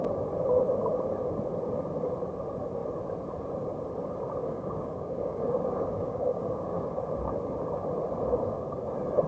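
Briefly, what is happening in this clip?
Muffled, steady underwater noise of a swimming pool picked up by a submerged camera, as underwater hockey players with fins swim and churn the water nearby.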